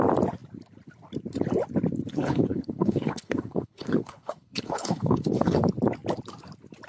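Gusty wind buffeting the microphone over small waves lapping at the lake shore, rising and falling in uneven surges with crackles of handling noise.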